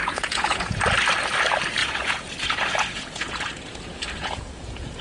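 Footsteps wading through a wet rice paddy: water sloshing and splashing in irregular bursts, with rice plants brushing. The sounds die down over the last couple of seconds.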